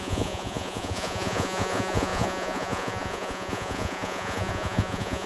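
Small waves washing in over a sandy beach, with wind gusting on the microphone, more strongly in the second half.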